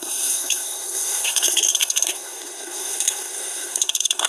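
Hot oil sizzling steadily in a small saucepan as vegetable fritters (bakwan) fry, with bursts of quick crackles and clicks about one and a half seconds in and again near the end.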